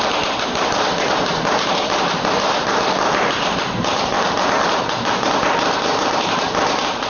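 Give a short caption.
A long string of firecrackers going off in a dense, rapid, continuous crackle of sharp pops.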